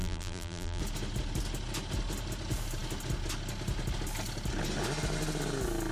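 Yamaha Banshee ATV's twin-cylinder two-stroke engine running, its pitch rising and falling with revving from about four and a half seconds in.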